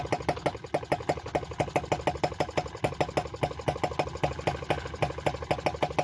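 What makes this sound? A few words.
model engine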